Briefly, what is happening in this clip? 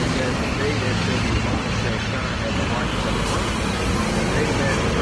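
School bus engine running close by and pulling away.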